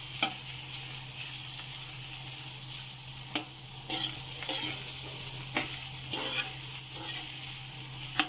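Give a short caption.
Diced boiled pork sizzling steadily in a hot wok, frying in the fat it is rendering out, while a metal spatula stirs it with irregular sharp clinks and scrapes against the pan.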